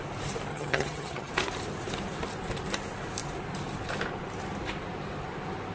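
Light handling sounds, scattered rustles and clicks, the sharpest about a half and one and a half seconds in, over a steady background hiss and hum.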